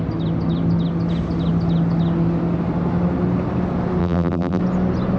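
Single-decker diesel bus engine running as the bus pulls away from a stop, a steady low hum over road noise that grows a little stronger midway. A bird chirps repeatedly during the first half.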